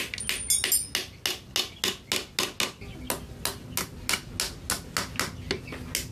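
Quick, even hammer taps on the metal pins that rivet wooden handle scales to a billhook's tang, peening the pin ends over against a steel post anvil: sharp metallic taps, about three to four a second.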